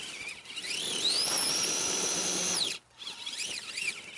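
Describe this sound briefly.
Radio-controlled monster truck's electric motor and gears whining in throttle bursts, the pitch rising as it speeds up and falling as it slows.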